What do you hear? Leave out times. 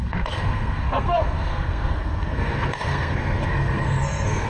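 Softball bat hitting a pitched softball.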